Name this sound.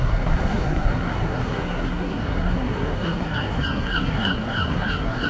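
bird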